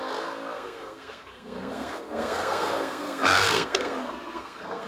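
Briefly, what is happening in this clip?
Ford Mustang V8 revving hard, over and over, as the car spins donuts. The engine pitch climbs and falls repeatedly, with a few sharp cracks along the way.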